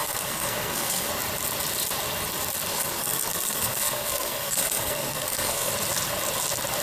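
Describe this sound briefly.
Creek water running steadily.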